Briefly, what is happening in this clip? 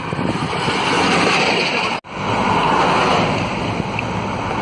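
Wind rushing over a phone microphone from a moving car, mixed with road noise.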